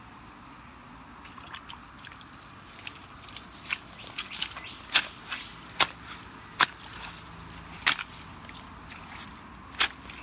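Sharp snaps and clicks in mangrove mud, scattered a second or so apart and starting about three and a half seconds in, over a steady low hiss.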